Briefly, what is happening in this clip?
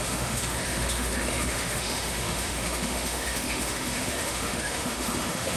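Steady rain falling in and around a planted outdoor aviary, with a few faint, short bird chirps over it.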